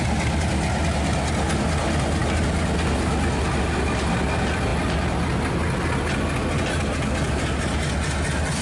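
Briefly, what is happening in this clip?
Bangladesh Railway diesel locomotive's engine running with a deep, steady drone as it hauls a passenger train away from the station and past. Later the coaches roll by, with faint higher sliding tones over the engine sound.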